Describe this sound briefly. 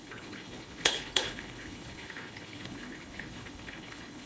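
Silver croaker fish pieces in a gram-flour masala coating deep-frying in hot oil.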